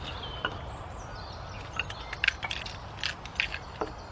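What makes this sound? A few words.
axe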